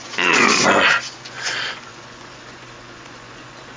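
A short vocal sound, under a second long, about half a second in, followed by a fainter one, over a faint steady low hum.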